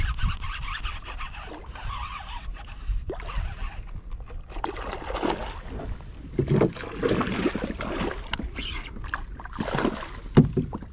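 A hooked bass splashing in the water beside a kayak as it is brought in and scooped into a landing net, with water sloshing in the net. A few sharp knocks of gear against the kayak near the end.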